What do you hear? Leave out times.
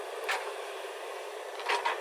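Steady machinery hum with a few scattered sharp knocks.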